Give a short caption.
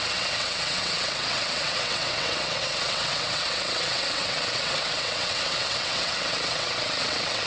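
Eurocopter EC135 twin-engine helicopter running on the ground with its rotors turning: a steady, loud turbine and rotor noise with a high whine.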